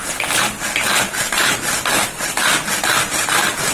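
Hand-operated food chopper worked in quick repeated strokes, about two a second, its blades mincing fried fish with onion and green chillies.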